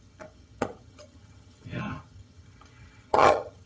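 A few light clicks and taps of a steel caliper and small metal washers being handled, with a short, louder burst of handling noise near the end.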